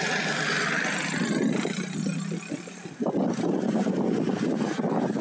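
Motorcycle engine running while riding in slow traffic, with road and traffic noise. It turns into a louder, choppy rumble about halfway through.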